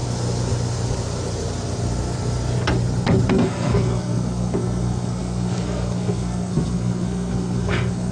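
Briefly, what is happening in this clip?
A steady, low mechanical hum, with scattered short knocks and bumps coming irregularly.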